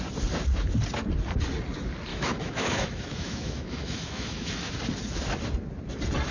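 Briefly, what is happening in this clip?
Snow shovel driven into firm, packed roof snow in irregular strokes, with swishing and scraping as the cut blocks slide down the roof.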